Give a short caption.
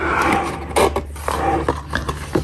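Hands turning and handling the stiff cardboard pages of a children's board book: faint scraping and rubbing of the pages, with a few soft clicks.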